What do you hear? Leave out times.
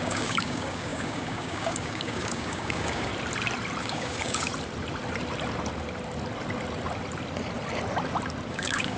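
Water lapping at shoreline rocks.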